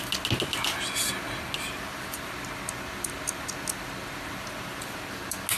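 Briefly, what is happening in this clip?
Scattered bursts of small, rapid clicks and taps from a small screwdriver and tiny pentalobe screws being handled and driven into a laptop's bottom cover.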